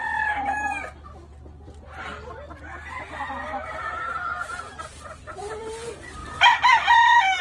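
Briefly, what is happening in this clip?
Gamefowl roosters crowing, four loud drawn-out crows spread through the stretch, with quieter clucking and calls from the flock between them.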